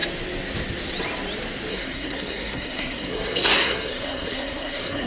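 Metal clinks from the stainless-steel roll-top lid of a buffet chafing dish being handled: a quick run of small clinks at the start, a few faint ticks, and a short clattering rush about three and a half seconds in, over a steady room hum.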